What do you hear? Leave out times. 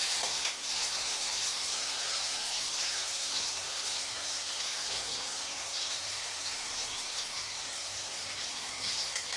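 Chopped onions hitting hot oil in a metal kadhai: a sizzle that starts suddenly and carries on as a steady frying hiss, easing slowly, with the metal ladle now and then scraping and stirring against the pan. The onions are being fried only until soft, still white.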